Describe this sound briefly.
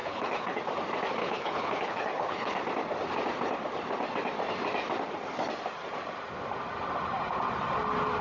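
WDP-4D diesel locomotive's EMD two-stroke V16 engine running hard as it comes through.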